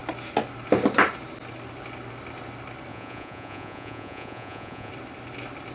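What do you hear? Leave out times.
Small metal parts and needle-nose pliers clicking and tapping as a lever assembly and washers are refitted into a Sony TC-200 reel-to-reel deck's transport mechanism.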